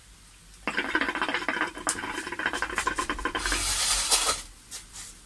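Homemade glass-bottle hookah bubbling as smoke is drawn through its water: a dense, fast gurgling that starts about half a second in and lasts about three and a half seconds, then a few fainter pops.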